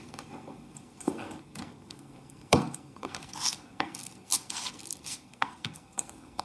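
Chopsticks clicking and scraping against a stainless steel bowl and a plastic food container as shredded carrot is moved across, in quick irregular taps, with one louder knock about two and a half seconds in.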